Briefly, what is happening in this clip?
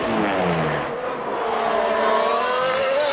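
Mercedes-AMG F1 W08's 1.6-litre turbocharged V6 hybrid engine running at high revs.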